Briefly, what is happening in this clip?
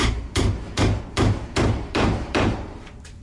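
Hammer nailing a wooden slat.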